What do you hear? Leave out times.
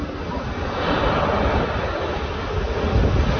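Jet engines of a Boeing 737 airliner at takeoff power on its takeoff roll.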